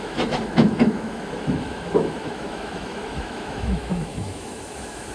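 Narrow-gauge steam train: a few sharp clanks about half a second in over a steady background hiss, then a low rumble around three and a half seconds in.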